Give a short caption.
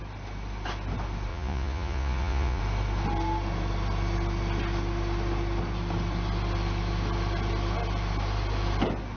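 Rear-loading garbage truck running at the kerb, its diesel engine and hydraulics humming steadily while the rear bin lifter tips wheelie bins and the compactor cycles, with clatter and knocks from the bins.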